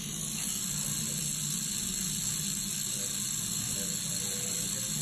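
Tattoo machine running with a steady low buzz while filling in colour on skin.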